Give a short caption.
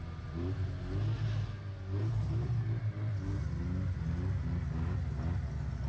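An offroad Jeep's V8 engine revving through a flooded clay mud hole, the revs rising and falling again and again.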